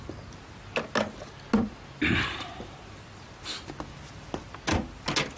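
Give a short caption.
Scattered sharp clicks and knocks of things being handled.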